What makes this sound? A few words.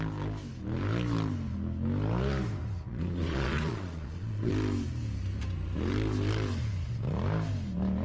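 UTV engine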